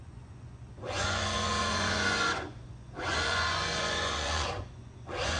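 JMC iHSV57 100-watt servo motor driving the Taig CNC mill's table through its 20 TPI lead screw at 240 inches per minute, a whine of several steady pitches. It comes in stretches of a little over a second, one traverse each, with short pauses between. The first starts about half a second in and a third begins near the end.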